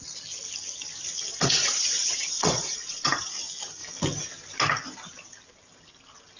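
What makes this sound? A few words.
karahi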